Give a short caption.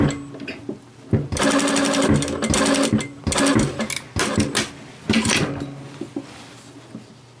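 Sewing machine stitching in stop-start runs: a few short bursts.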